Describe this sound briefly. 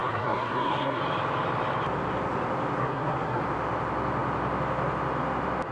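Twin Iveco marine diesel engines of a rescue lifeboat running steadily under way, heard from inside the wheelhouse as a loud, even drone.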